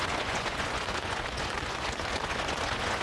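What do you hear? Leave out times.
Steady heavy rain pattering on an umbrella overhead, a dense even hiss of drops.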